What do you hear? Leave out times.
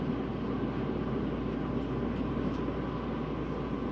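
Interior running noise of a Toei 12-600 series linear-motor subway car, a steady rumble that slowly fades as the train slows on its approach to a station.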